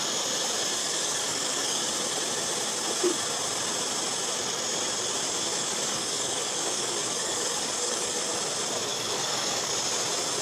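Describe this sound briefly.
Forest insect chorus.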